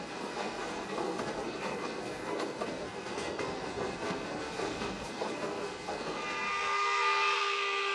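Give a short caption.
Narrow-gauge steam train running, its carriage wheels clicking over the rail joints.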